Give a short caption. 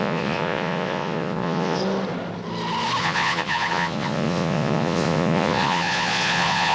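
Rally cars driven hard through a tight test course, one after another: engines revving up and dropping back repeatedly, with tyres squealing through the corners.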